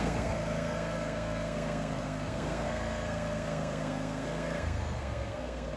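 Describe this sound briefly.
Air-cooled Kawasaki engine of a John Deere X300 lawn tractor running with the hood off. It idles steadily as it should.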